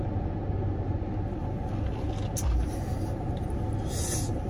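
Steady low rumble of a car idling, heard inside its cabin. A single dull thump comes a little past halfway, and a short paper-napkin rustle near the end.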